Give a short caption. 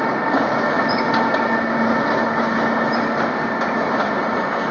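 Train running on rails: a steady running noise with a faint held hum and scattered light clicks.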